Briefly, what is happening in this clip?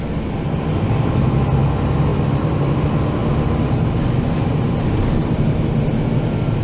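MAN NG 313 articulated bus's diesel engine and drivetrain heard from inside the passenger cabin while riding, a steady drone over road and tyre noise.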